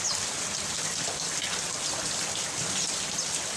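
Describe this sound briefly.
Steady rain, with many separate drops pattering on a surface.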